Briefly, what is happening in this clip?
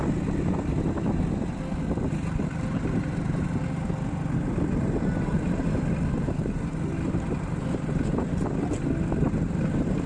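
Steady highway traffic noise, with vehicles passing and wind on the microphone.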